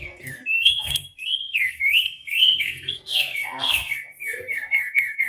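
Male common iora singing in agitation, as toward a rival: a run of loud whistled notes that each slide downward, a harsher rasping note about three and a half seconds in, then a fast trill of repeated whistles, about five a second, to the end.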